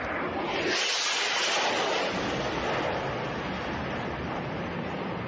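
Military fighter jet passing low overhead: a loud jet-engine roar that swells about half a second in and carries on as a steady rumble, losing its hiss as the jet moves away.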